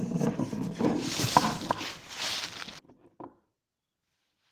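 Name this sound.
dry leaves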